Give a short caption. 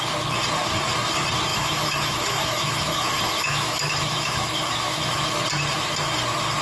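Horizontal rod-honing machine running while a Chevy 283 connecting rod's big end is stroked back and forth over the spinning honing mandrel, honing the bore to size: a steady whirring scrape with scattered metal clinks from the rod.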